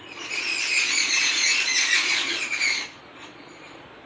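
Birds chirping and twittering, high-pitched, for about three seconds before fading out.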